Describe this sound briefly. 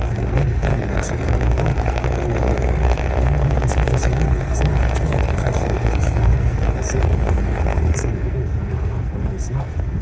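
Car driving through town traffic, heard from inside the cabin: a steady low engine and road rumble.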